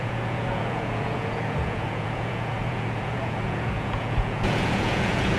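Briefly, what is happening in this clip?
Police vehicles idling at a street scene: a steady low engine hum under a constant background noise, with faint voices.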